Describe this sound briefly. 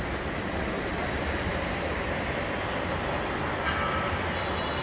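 Steady low rumble and hiss of city traffic on wet streets, an even wash of sound with no single event standing out.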